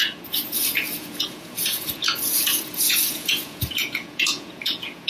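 Close-miked mouth sounds of a person chewing seafood: an irregular run of short, wet smacks and clicks.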